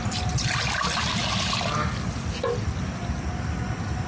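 Water heating toward a boil in a metal pot under a perforated steel steamer plate on a wood fire, giving a steady low rumble and hiss. A single light click about two and a half seconds in comes as dumplings are set down on the steel plate.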